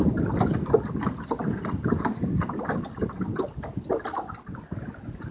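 Fishing net being hauled out of the water over the side of a boat: water dripping and splashing off the mesh in quick, irregular patters, growing quieter near the end.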